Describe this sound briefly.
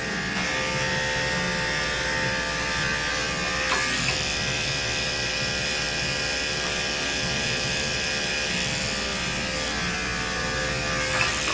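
Corded electric dog-grooming clippers running steadily, a constant buzz with an even hum, as they are passed over a small dog's face and head to trim the hair.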